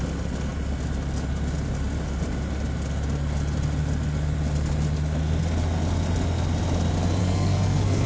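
Savannah ultralight's propeller engine running at low power as the plane taxis on grass, heard from inside the cockpit: a steady low drone that grows slightly louder in the second half.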